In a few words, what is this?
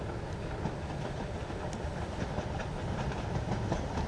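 steam train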